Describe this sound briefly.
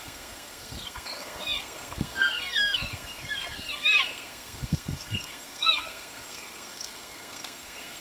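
A herd of elk cows and calves chirping and mewing: short, high squeaky calls that come in clusters, some bending up or down in pitch. Scattered low thuds come in between.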